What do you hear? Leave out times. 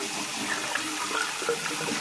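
Running water: a steady, even rush with no break.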